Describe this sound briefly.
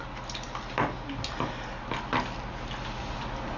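A few light clicks and knocks of dishes and a plastic bottle being handled and spun on a tabletop, over a steady low hum.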